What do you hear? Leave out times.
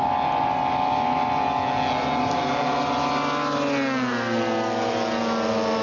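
Several large radio-controlled WW2 warbird models flying together, their propeller engines droning at different pitches at once.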